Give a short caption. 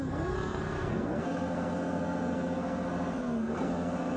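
Motorcycle engine running under way.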